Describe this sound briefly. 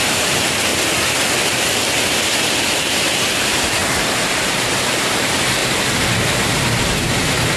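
Heavy rain falling steadily, a dense even hiss.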